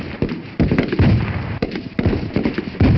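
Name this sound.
bangs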